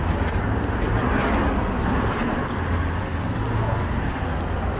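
City street traffic: a steady noise of cars running along a wide avenue, with indistinct voices of passersby.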